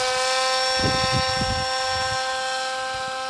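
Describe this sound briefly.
Paramotor engine and propeller droning overhead.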